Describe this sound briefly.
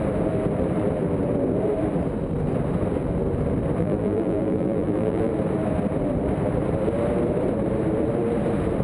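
Steady, loud wind rush over the microphone of a pole-mounted camera on a paraglider in flight, low and rumbling, with a faint wavering low tone running through it.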